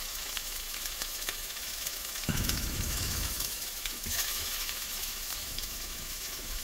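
Chicken escalopes sizzling steadily in hot oil in a stainless steel frying pan as a fork lifts them out, with a few faint clicks.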